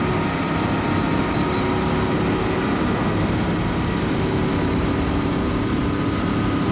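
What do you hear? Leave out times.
Royal Enfield Interceptor 650's parallel-twin engine running at road speed under a heavy, steady rush of wind noise, its note shifting a few times as the speed changes.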